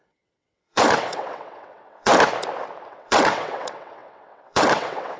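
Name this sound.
pistol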